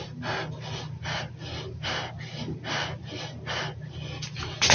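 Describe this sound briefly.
A man breathing hard, panting and gasping, through a set of push-ups, over a steady low hum.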